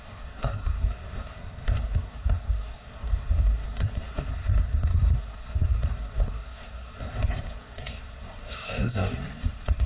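Typing on a computer keyboard: irregular keystrokes and clicks while a line of code is edited.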